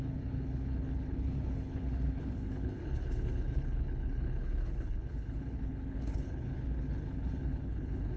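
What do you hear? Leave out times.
Steady low rumble of an Isuzu Panther's engine and tyres heard from inside the cabin, rolling slowly in traffic.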